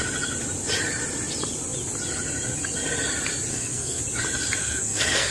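A steady, high-pitched drone of insects, with short chirping calls repeating about once a second over it.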